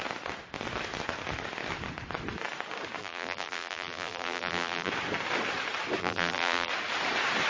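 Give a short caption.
Long rolls of thousands of small firecrackers going off in one continuous rapid crackle, the pops running together without a break.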